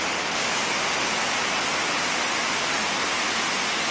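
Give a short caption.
Small, wide waterfall sheeting down a sloping bedrock ledge in a mountain stream: a steady rush of falling water.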